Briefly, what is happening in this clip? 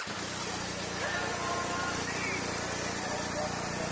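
A car engine idling close by, a steady low hum, under the murmur of a crowd's voices.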